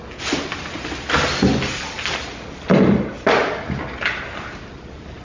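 Grocery packets being handled: crinkling plastic packaging in several short bursts, with a couple of sharper knocks a little after the middle.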